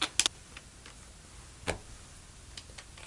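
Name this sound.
handling noise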